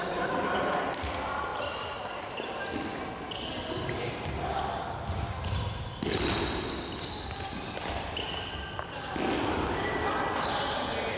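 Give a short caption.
Badminton doubles rally: racket strokes on the shuttlecock as short sharp hits, with sneakers squeaking on the wooden court floor, in a large reverberant sports hall.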